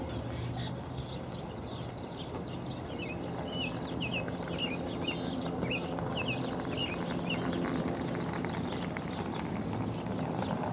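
Steady low outdoor hum, with a small bird chirping a run of short notes, about two a second, from about three and a half to eight seconds in.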